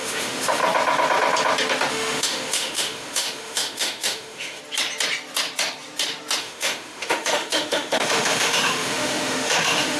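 Hammer knocking on a wooden frame: a quick run of light taps about half a second in, then single blows two or three a second, and another quick run later.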